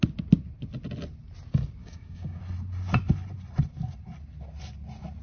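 Scattered clicks and knocks of a screwdriver and a pried-out oil seal being handled and set down on a cardboard-covered workbench, with a rag rubbing over the gearbox cover.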